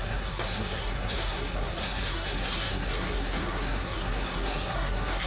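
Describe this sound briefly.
Passenger train carriages rolling slowly past, their wheels clicking over rail joints with occasional faint wheel squeal.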